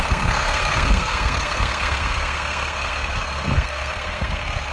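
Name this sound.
truck engine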